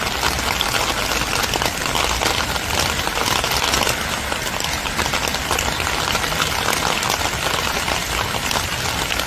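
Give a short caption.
Steady rain falling, a dense even patter of drops.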